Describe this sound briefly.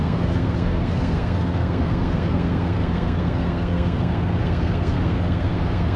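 Steady drone of a Grumman Tiger's four-cylinder Lycoming engine and propeller in cruise flight, with a constant low hum under heavy wind rush on an under-wing GoPro.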